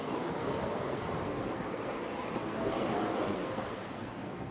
Qianshuiwan Bay, Sanzhi Dist., New Taipei City - Sound of the waves
Big Wave, Sound of the waves
Zoom H2n MS+H6 XY